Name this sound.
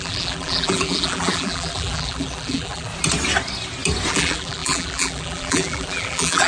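rooster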